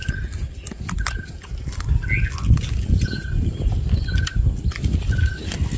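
A bird repeats a short, single-pitched call about once a second, over a low rumble and a few sharp clicks.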